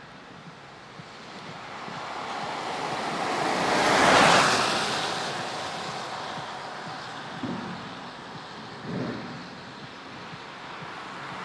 Av. de la Libération, Malmedy, Belgique - Sounds from the N68
Wet road, cars and a scooter passing by.
Sounds coming from the hangar also, somebody moving metallic things.
Tech Note : Sony PCM-D100 internal microphones, wide position.